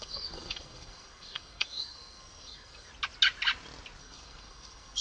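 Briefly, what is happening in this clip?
Assorted wild birds calling and chirping.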